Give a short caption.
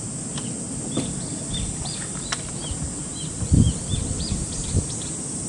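Outdoor lake ambience: many short bird chirps over a steady high hiss.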